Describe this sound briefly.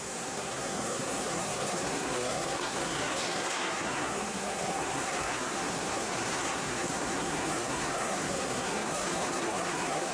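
Okuma MC-50H CNC horizontal machining center running through a dry-run program: a steady machine hum with several held tones over an even hiss.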